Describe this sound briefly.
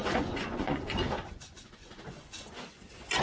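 Irregular metal clanks, knocks and scraping of steel parts as a garden-tractor tiller's hitch brackets are worked into the mount by hand.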